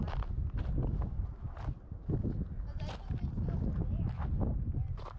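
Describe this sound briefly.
Footsteps crunching irregularly on a gravelly lava-rock trail, over a heavy low rumble of wind on the microphone.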